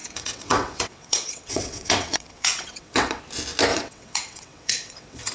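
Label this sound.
glass cutter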